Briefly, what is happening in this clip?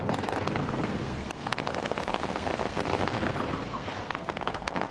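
Fireworks display: a dense, continuous barrage of shells bursting and crackling, with low booms underneath and several sharp bangs standing out.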